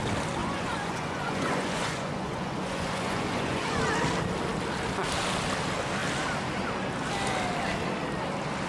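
Steady wind rushing on the microphone over lake water lapping and splashing, with faint distant voices and a single sharp knock about four and a half seconds in.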